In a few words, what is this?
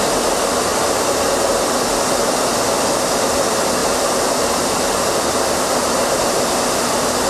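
jet aircraft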